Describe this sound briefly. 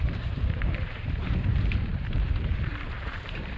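Wind buffeting a helmet-mounted action camera's microphone over the rumble and rattle of a mountain bike rolling down a rough dirt singletrack, with many small clicks and knocks from the bike and trail.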